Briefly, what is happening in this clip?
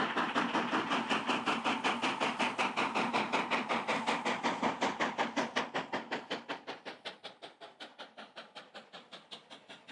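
Steam locomotive chuffing.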